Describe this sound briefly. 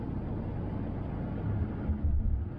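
Car driving on a paved road, heard from inside the cabin: a steady rumble of tyres and engine.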